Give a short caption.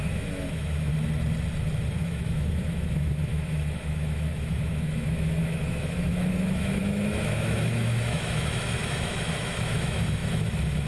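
Vauxhall VX220 Turbo's turbocharged 2.0-litre four-cylinder engine running under way, its pitch rising and falling as the car accelerates and eases off. Heard from the open cockpit through a GoPro HD Hero 2's internal microphone.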